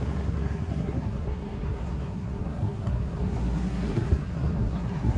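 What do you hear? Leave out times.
Diesel freight locomotive approaching and passing close by.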